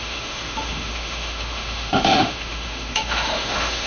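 Curry masala sizzling in a pot over a gas burner as potato chunks and drumstick pieces are stirred into it. A loud clatter against the pot comes about two seconds in, then a smaller knock about a second later.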